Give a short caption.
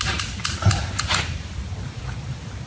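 Caulking gun applying silicone sealant, its trigger and plunger rod giving off irregular runs of light clicks as it is squeezed again and again. A faint low hum sits underneath.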